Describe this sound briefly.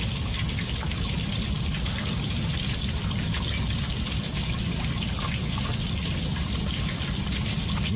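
Steady rush of running water.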